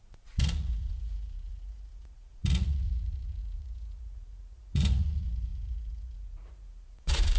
Glass Bounce
The reverberation of a pane of flexible glass being hit lightly. Originally used as a magic barrier. Recorded on a Zoom H4N
barrier, glass, bounce, wobble, impact